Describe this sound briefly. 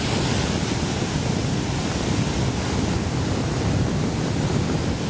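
Ocean surf from a hurricane swell, waves breaking and white water rushing in, mixed with steady wind buffeting the microphone.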